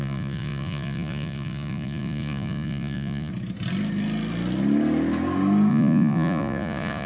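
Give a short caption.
Suzuki Samurai's engine running steadily at low revs as the 4x4 crawls over dirt mounds.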